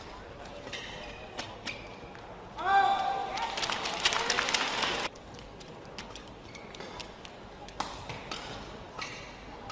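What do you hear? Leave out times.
Badminton rally: sharp racket strikes on the shuttlecock.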